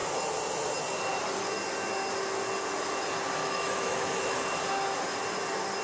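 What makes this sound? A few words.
vacuum cleaner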